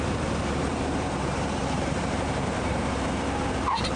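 Single-engine light aircraft's piston engine and propeller droning steadily, heard inside the cabin as the plane lands. A brief click and chirp about four seconds in.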